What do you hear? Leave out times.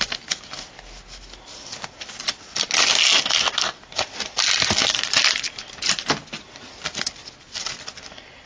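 Foil wrappers of Topps trading-card packs crinkling and tearing in several bursts as the packs are handled and ripped open.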